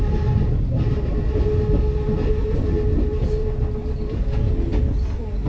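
Hakone Tozan Railway electric train running, heard from inside the passenger car: a steady low rumble of wheels on rail with a steady hum that fades out about five seconds in, and scattered light clicks.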